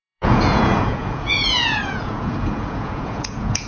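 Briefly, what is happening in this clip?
Cats meowing.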